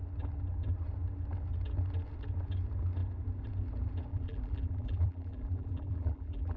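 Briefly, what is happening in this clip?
Steady low rumble of a car driving on a rain-wet highway, heard from inside the cabin: engine and tyre noise.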